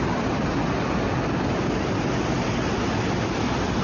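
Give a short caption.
Steady rush of a mountain stream cascading over boulders.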